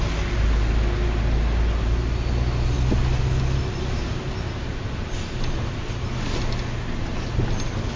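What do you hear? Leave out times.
Vehicle engine and road noise.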